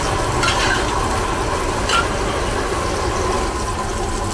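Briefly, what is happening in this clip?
Oyster omelette (hoi tod) frying on a hot pan: a steady sizzle.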